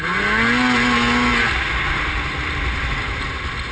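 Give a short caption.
Snowmobile engine running at speed, its pitch climbing and dropping again and again as the throttle is opened and eased, over a steady rushing noise.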